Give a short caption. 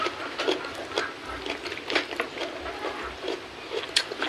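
Close-up eating sounds: chewing and mouth smacks in an irregular run of short clicks, as rice, fried chicken and raw kenikir leaves are eaten by hand.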